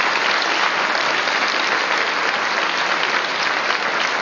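Audience applauding, a dense, steady clapping that holds at one level.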